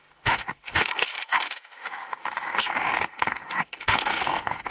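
Skis and poles shifting on firm snow: irregular scraping and shuffling with a string of sharp clicks and knocks. A longer stretch of scraping runs through the middle, as the skier edges into position.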